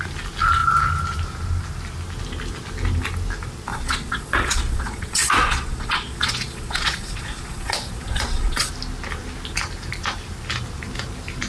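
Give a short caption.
Spatula stirring thick curry gravy in a frying pan: irregular soft squelches and light scrapes.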